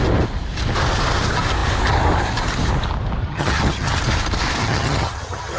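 Wind rushing over a helmet-mounted action camera's microphone and skis scraping over snow on a fast downhill run. The rush dips briefly twice and drops off somewhat in the last second or so.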